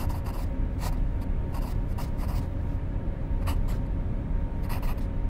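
Pencil writing on paper: a handful of short, irregular scratchy strokes over a faint steady hum.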